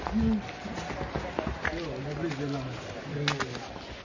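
Untranscribed voices talking, with footsteps and short scuffs on a rocky, stony path.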